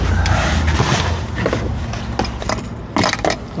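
Rustling and handling noise of a person climbing into a car's driver's seat, with a few sharp clicks and a short burst of clattering clicks about three seconds in.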